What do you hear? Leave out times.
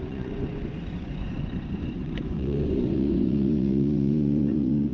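Motorcycle engine running under way.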